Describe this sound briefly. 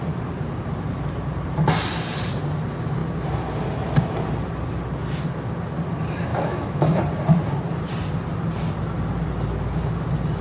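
Steady low hum of running print-shop machinery.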